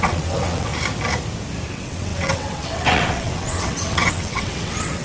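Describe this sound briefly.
Caged saffron finch giving scattered faint, short chirps and buzzy call notes.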